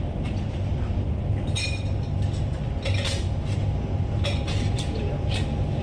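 Glassware and bar tools clinking as a drink is mixed: a few short, sharp clinks, the loudest about two seconds in, over a steady low hum.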